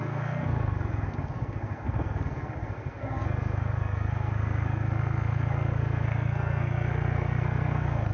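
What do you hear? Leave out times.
Yamaha MX King 150's single-cylinder four-stroke engine running as the motorcycle is ridden.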